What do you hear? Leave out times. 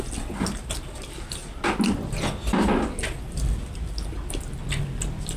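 Close-up eating sounds.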